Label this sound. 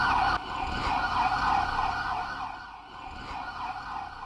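siren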